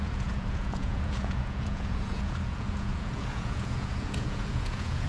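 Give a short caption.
Steady outdoor noise of wind rumbling on the microphone over city traffic.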